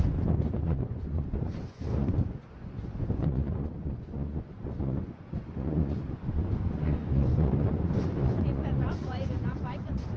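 Wind buffeting the microphone: a gusting low rumble that rises and falls, dipping briefly a few times.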